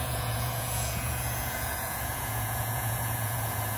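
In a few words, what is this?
heat gun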